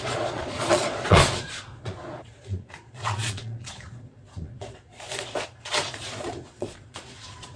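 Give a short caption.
Kitchen prep handling sounds: scattered knocks and clatter on the counter.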